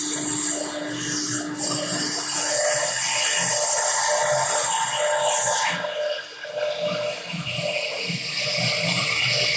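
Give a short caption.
CNC router spindle cutting acrylic sheet: a loud, steady, high hiss of the bit milling the plastic.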